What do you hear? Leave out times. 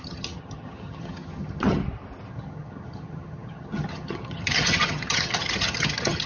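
Crumpled sticky tape dabbed against a leather bag's suede lining, a busy run of small sticky taps, peels and crackles.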